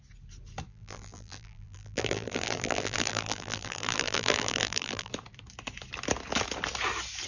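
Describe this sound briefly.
Scrap paper handled close to the microphone: a few light taps.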